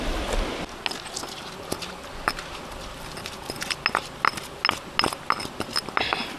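Sharp, ringing clinks of hard kitchenware knocking together: a few scattered ones, then a quick run of about seven in the second half.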